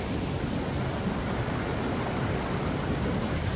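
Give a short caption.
Waterfall: a steady, even rush of falling water.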